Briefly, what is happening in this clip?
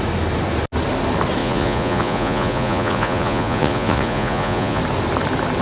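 Tamarind chutney with jaggery and sugar bubbling hard in a pan: a steady crackling, bubbling hiss as it is stirred and cooked down to thicken.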